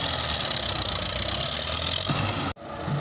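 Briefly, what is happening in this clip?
Belarus tractor's diesel engine running steadily under load as its front loader pushes against an overturned tipping trolley to right it.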